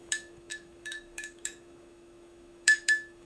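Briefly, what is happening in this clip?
Glass mug of steeped flower tea clinking: five light clinks in quick succession.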